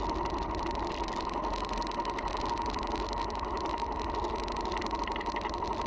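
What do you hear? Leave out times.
Royal Enfield Thunderbird's single-cylinder four-stroke engine running steadily as the motorcycle rides along a dirt track.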